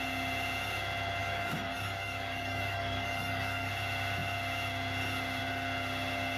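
Flatbed tow truck's hydraulic winch running steadily with a whine over the truck's engine, pulling the car up the bed by its chain. A faint click about one and a half seconds in.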